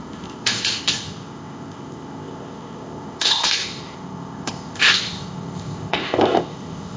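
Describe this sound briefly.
Hand crimping pliers clicking and snapping as their stripping jaws bite into and pull back the insulation of a spark plug wire.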